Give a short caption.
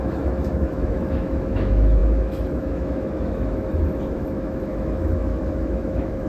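Steady room hum carrying a constant mid-pitched tone.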